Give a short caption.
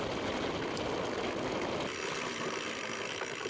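Mountain bike rolling fast down a gravel track, heard from a helmet camera: knobby tyres crunching over loose stones and the bike rattling.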